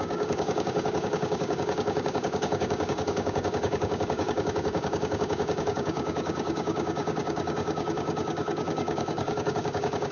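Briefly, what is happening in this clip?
Computerized embroidery machine stitching out lettering on hooped vinyl.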